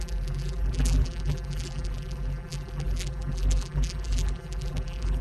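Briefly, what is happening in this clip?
A few faint computer mouse and keyboard clicks over a steady low electrical hum.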